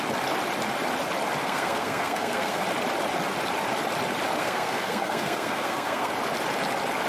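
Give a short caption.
Mountain stream rushing steadily over rocks in small cascades.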